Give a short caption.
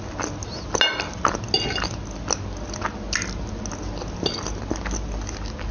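A person chewing mouthfuls of mimosa salad, a soft layered salad of fish, egg and mayonnaise, with scattered short clicks.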